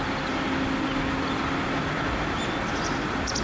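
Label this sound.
ambient noise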